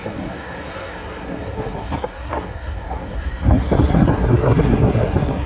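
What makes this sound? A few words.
wind noise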